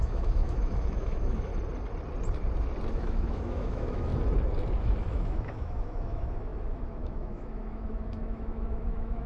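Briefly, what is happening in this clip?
Wind rumbling on the microphone during a ride, with road noise.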